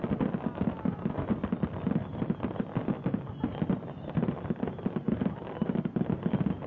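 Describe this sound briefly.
Aerial fireworks shells bursting in a dense, continuous barrage of overlapping bangs and crackles, typical of a fireworks finale.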